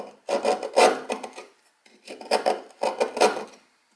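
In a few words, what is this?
chisel scraping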